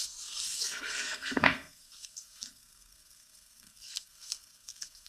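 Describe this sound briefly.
Florist's stem tape being stretched and wound around a wire flower stem.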